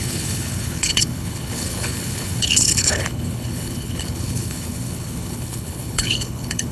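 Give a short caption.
Metal tongs clicking and clinking against a plate and the wire grate of a charcoal grill as split spot prawns are laid on it: scattered sharp clicks.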